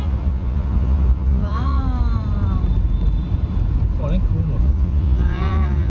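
Steady low rumble of a car on the move, heard from inside its cabin, with a few short snatches of voice over it.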